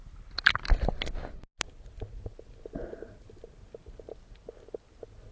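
Water splashing and sloshing against a waterproof camera at the sea surface, loudest about half a second in. After an abrupt cut with a single sharp click, muffled underwater sound follows, with many small scattered clicks and pops.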